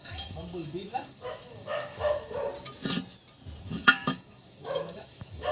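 Indistinct voices and a dog barking, with a sharp metallic click as a new wheel hub bearing is set into the steering knuckle's bore.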